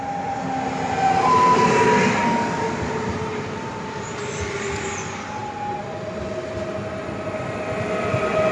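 Pesa Elf EN76 electric multiple unit passing close along a platform: a whine of several held tones from its traction equipment that slowly drift in pitch, over the rumble of its wheels on the rails. It is loudest about one to two seconds in, as the cars go by, and swells again near the end.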